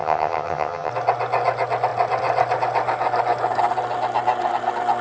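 Cuisinart CCJ-500 electric citrus juicer's motor running, its reamer spinning under a citrus half pressed down onto it: a steady motor hum with a fast, even pulse.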